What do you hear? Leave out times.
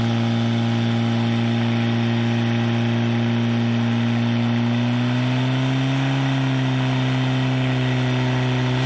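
Portable fire pump's engine running fast.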